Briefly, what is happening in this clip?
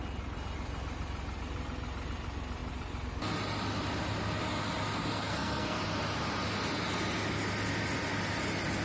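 Tractor engine running steadily, powering a tractor-mounted sugarcane harvester as it cuts and feeds standing cane.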